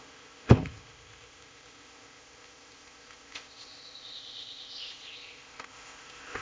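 A single sharp, loud thump under a second in, with a short low ring after it. A few seconds later comes a quick high trill of a small bird, stepping down in pitch, then a faint click.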